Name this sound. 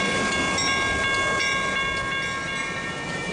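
locomotive horn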